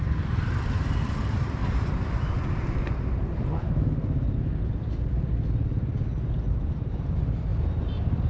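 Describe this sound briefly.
Roadside traffic noise: a steady low rumble with vehicles passing.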